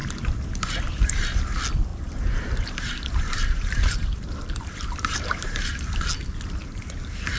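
Seawater lapping and splashing at the shore in irregular small crackles, over a steady low wind rumble on the microphone.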